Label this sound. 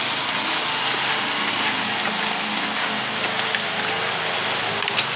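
ambient noise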